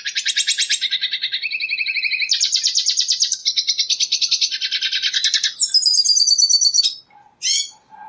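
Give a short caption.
Songs of a black-winged starling and a red siskin played one after the other.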